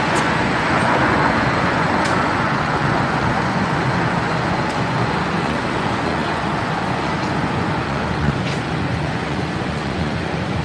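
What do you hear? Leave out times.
Steady city-street road traffic.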